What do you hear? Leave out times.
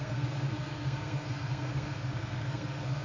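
Steady low hum of a running kitchen appliance.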